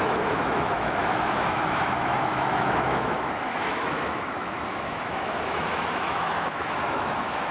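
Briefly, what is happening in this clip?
Steady traffic on a dual carriageway.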